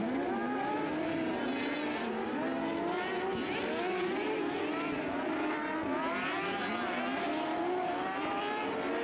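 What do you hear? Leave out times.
Several carcross buggies racing on a dirt track, their motorcycle-derived engines revving up and down through the gears. The many engine notes overlap and keep rising and falling in pitch.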